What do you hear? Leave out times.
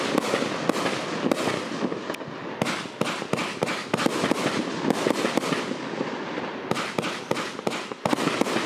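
A 500 g, 35-shot consumer firework cake firing shot after shot, its launches and bursts overlapping in a dense run of sharp pops.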